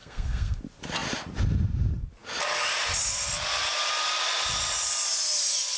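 A few low knocks as a board is handled at the saw, then from about two and a half seconds in an electric miter saw (chop saw) runs and cuts through a Western red cedar 2x6. The cut is a steady loud whir lasting about four seconds and dies away near the end.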